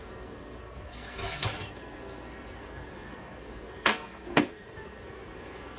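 Aluminium sheet pan handled at an open oven: a short scrape about a second in, then two sharp metal clanks about half a second apart as it is set down on the oven door.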